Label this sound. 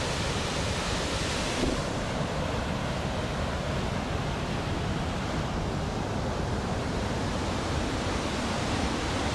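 waterfall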